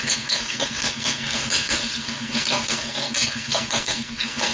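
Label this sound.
wok stirring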